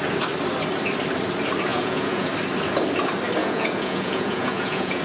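Paneer 65 sizzling in a wok over a gas burner, with a steady rush of noise and scattered ticks and clinks from the metal ladle stirring and scraping in the wok.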